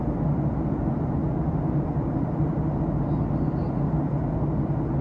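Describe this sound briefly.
Steady cabin drone inside a Boeing 737-800 airliner: the CFM56-7B engines and rushing air give an even, unbroken noise with a low steady hum.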